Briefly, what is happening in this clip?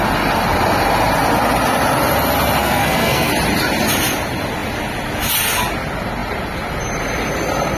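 Heavy goods lorries, among them Volvo, Scania and DAF tractor units pulling tankers, driving slowly past one after another, their diesel engines running under light load and swelling as each comes nearest. A few short air-brake hisses break in.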